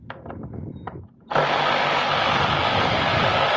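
Cordless power ratchet starts up about halfway through and runs steadily, spinning a fastener off, after a few light clicks of the tool being fitted.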